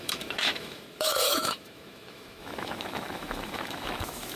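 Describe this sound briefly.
Cooking at a pot on a gas camp stove: a steady hiss of the burner and simmering broth under crinkling and tearing of a ramen packet and light clicks and scrapes of wooden chopsticks against the pot.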